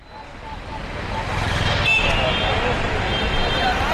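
Street noise fading in: a motor scooter's engine running as it rides past, with murmuring voices from a standing crowd. A brief high-pitched beep sounds about two seconds in.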